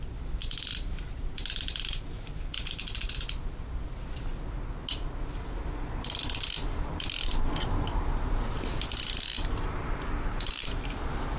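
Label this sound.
ratchet wrench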